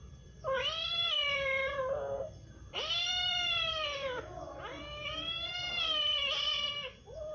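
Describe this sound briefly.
Kitten meowing over and over: more than a dozen high, arching meows, some drawn out and some short, with brief pauses between them.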